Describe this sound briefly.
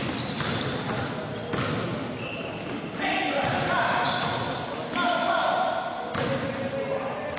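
A basketball is dribbled and bounced on an indoor court, with repeated short thuds. Unclear voices of players and spectators carry over it, echoing in a large hall.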